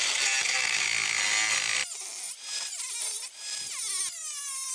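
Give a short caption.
Angle grinder with a thin cutting disc slicing through the aluminium casing of a diesel fuel filter, a harsh high grinding run in several bursts. Between cuts the motor's whine slides up and down in pitch as the disc speeds up and slows.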